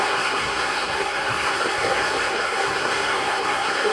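Quarry stone-block cutting machine running, its large circular saw blade cutting into the rock: a steady mechanical drone with a hiss over it.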